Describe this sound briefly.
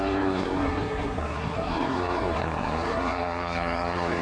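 Radio-control Super Chipmunk model plane's EME35 35cc two-stroke petrol engine running in flight.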